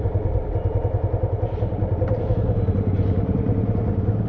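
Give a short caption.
Motorcycle engine running at idle.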